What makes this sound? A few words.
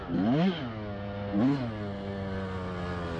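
dirt bike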